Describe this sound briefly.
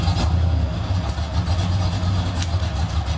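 Cammed LT1 V8 in a Pontiac Firebird, breathing through long-tube headers, an X-pipe and Flowtech Warlock racing mufflers with the cut-out closed.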